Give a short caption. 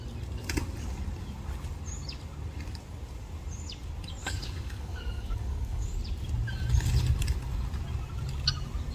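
Scattered short, high bird chirps.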